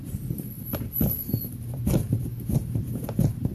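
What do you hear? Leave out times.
Small screwdriver turning the tiny screw back into a plastic Honda key fob, with light scratchy clicks and taps.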